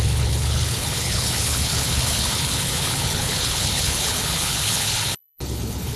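Vehicle engines idling in a steady low rumble, with a brief dropout to silence about four and a half seconds in.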